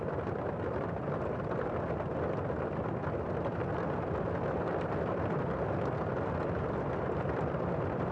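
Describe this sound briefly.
Gentle rain falling on a window: a soft, steady hiss with faint scattered drop ticks, slowly growing a little louder.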